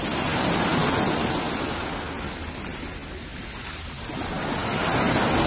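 Small sea waves breaking and washing up onto a pebble beach, the surf swelling twice: just after the start and again near the end.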